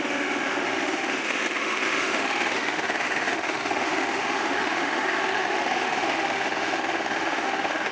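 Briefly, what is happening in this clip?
Kirloskar Mega T15 power tiller's single-cylinder diesel engine running steadily under load as it works the soil to form bunds.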